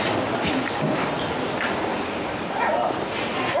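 Hushed open-air ambience of a small football ground held quiet for a minute's silence: a faint background hiss with a few soft ticks, broken by two short, faint distant calls about three seconds in and near the end.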